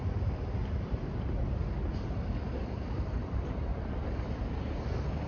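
Steady city street traffic rumble from passing vehicles, with a few faint ticks and a brief hiss a little after four and a half seconds in.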